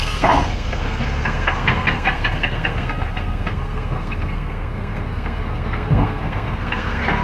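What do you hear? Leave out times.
Caterpillar D6T XL bulldozer working brush: a steady diesel engine drone with bursts of rapid clanking and cracking from its tracks and the brush it is pushing through.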